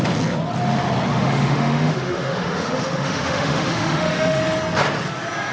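Demolition derby cars' engines running and revving on a dirt track. A single sharp crash of a car-to-car collision comes near the end.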